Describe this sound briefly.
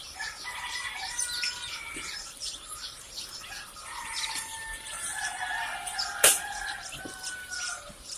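A crowd of young chicks peeping continuously in many short, overlapping high calls. A few sharp knocks of plastic crates and baskets being handled stand out.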